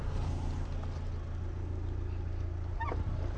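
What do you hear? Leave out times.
Fiat Seicento Sporting's 1.1-litre four-cylinder petrol engine and tyres on the road, a steady low drone while driving, with scattered short knocks and two louder thumps.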